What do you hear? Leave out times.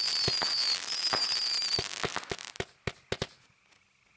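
Fireworks going off: a quick string of sharp bangs.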